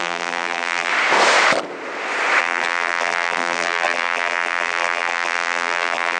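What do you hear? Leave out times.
Audience applause.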